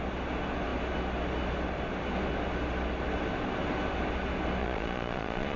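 Flour mill machinery running steadily: an even mechanical noise over a strong low hum.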